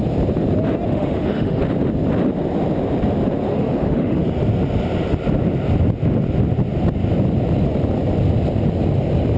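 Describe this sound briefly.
Wind blasting the camera microphone at downhill longboarding speed, over the rumble of longboard wheels rolling on asphalt; a steady, loud rush throughout.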